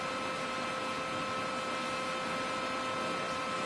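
Steady hum and hiss of a powered-up Okamoto IGM-15NC CNC internal grinder, with several steady tones and no change in level. No separate sound of the axis movement stands out.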